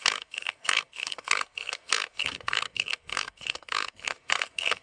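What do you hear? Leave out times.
Bow drill for friction fire: a willow spindle, turned by a pine bow with a nylon cord, grinding in a willow hearth board.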